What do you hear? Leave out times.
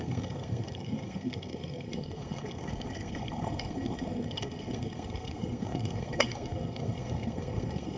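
Muffled underwater sound heard through a waterproof camera housing: a steady low wash of water noise with a few faint clicks.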